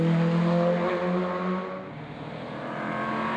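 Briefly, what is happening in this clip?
Race car engines driven hard up a hillclimb course. First an Opel Kadett C runs at high revs and pulls away, changing gear several times.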